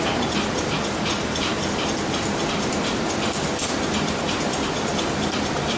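Grooming scissors snipping through a Pomeranian's thick, fluffy coat: light, quick snips, a few a second at an uneven pace, one a little sharper about three seconds in.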